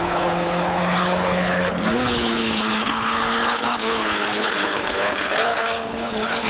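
Racing car engine running hard on a hillclimb, its pitch rising and dropping several times as the car accelerates and shifts gear.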